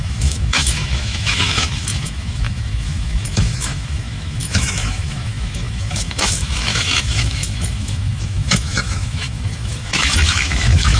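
Metal hoe blade chopping into hard clay soil: about six sharp strikes, irregularly spaced a second or more apart, with the clods rustling and scraping between them.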